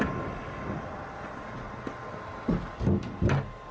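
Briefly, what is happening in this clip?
Irregular knocks and thumps on the van's sheet-metal roof, heard from inside, as someone works above prying out the glued plastic plugs from the roof-rail holes. Some knocks come in quick pairs, over a steady thin hum.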